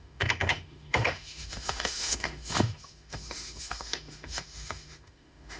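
Separate key presses clicking on a Texas Instruments TI-5045SV desktop calculator, with soft rustling of a paper envelope being handled.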